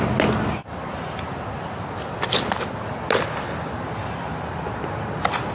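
A fastpitch softball smacking into a leather glove several times: short, sharp pops, the loudest about three seconds in, over steady outdoor background.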